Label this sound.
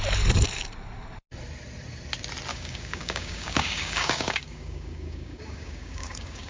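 car tire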